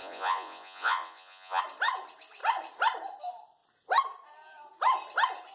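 Yorkshire terrier puppy barks: short, high yaps, about a dozen, coming roughly twice a second with a brief pause just after halfway. These are excited play barks at a mechanical mouse toy.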